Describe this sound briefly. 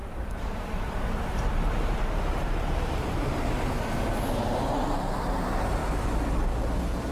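Low, steady rumble of a motor vehicle engine running close by.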